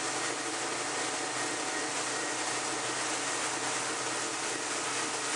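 Tow boat's engine running steadily at speed, a constant low hum under the rush of its churning wake water.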